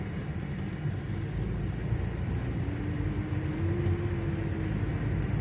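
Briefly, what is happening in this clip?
Steady low rumble of a car's engine and tyres heard from inside the cabin while driving.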